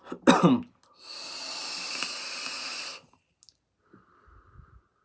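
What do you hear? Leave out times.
A person taking a hit of smoke.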